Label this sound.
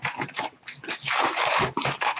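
card packs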